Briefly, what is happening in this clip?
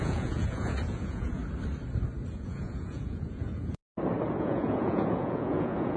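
Loud, rough wind and handling noise on a shaken phone microphone.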